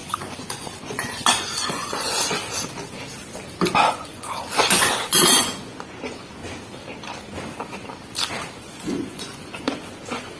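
Cutlery clinking and scraping against plates and bowls during a meal, in scattered irregular knocks, with the loudest clatter about five seconds in.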